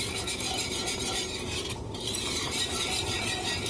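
A metal wire whisk stirring hot, thin sauce in an enamelled cast-iron pot, scraping and clinking against the pot in quick strokes, several a second, with a brief pause about halfway. The sauce is being brought back to the boil on the stove to thicken.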